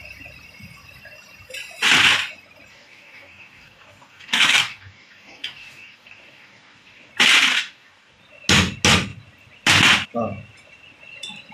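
Screwdriver working a screw on the rear housing of an alternator: about six short scrapes and clicks of metal on metal, spaced a couple of seconds apart at first and coming closer together near the end.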